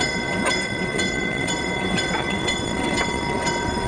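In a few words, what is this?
locomotive bell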